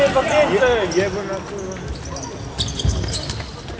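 A futsal ball being kicked and bouncing on a sports hall floor, with a thump about three seconds in, all echoing in the large hall. Players' voices call out in the first second or so.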